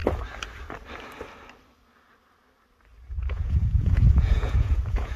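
Wind rumbling on the microphone with footsteps on a rocky trail, dropping out to dead silence for about a second and a half in the middle before returning louder.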